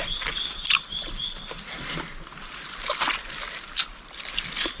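A man chewing a mouthful of wild honeycomb, with a few sharp wet mouth clicks, the sharpest about four seconds in.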